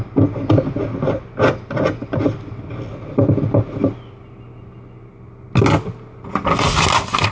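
Light taps and knocks of things being handled on a desk, then, about five and a half seconds in, paper rustling and crumpling close by.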